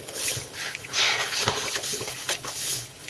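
Pages of a paperback colouring book being turned and handled: faint paper swishes and rustles with a few soft ticks.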